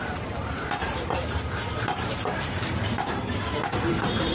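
Large butcher's knife chopping goat meat on a round wooden stump block: about eight sharp chops at uneven spacing, each the blade knocking through the meat into the wood.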